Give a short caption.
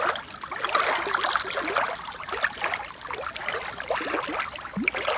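Small wind-driven lake waves lapping and splashing close by in irregular little slaps, coming and going in swells.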